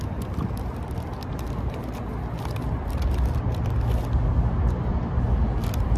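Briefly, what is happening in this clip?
A CrossCountry Class 220 Voyager diesel train approaching in the distance.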